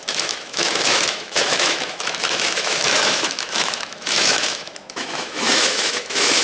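White packing paper crinkling and rustling in irregular bursts as it is pulled open by hand to unwrap a wine glass.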